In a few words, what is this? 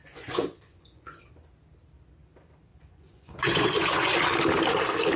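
pouring water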